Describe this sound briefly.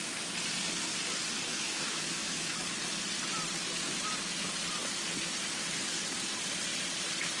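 Steady hiss of running water in a penguin pool, even and unbroken throughout.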